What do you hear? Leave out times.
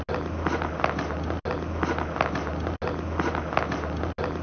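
Footsteps on hard-packed snow over a steady low hum.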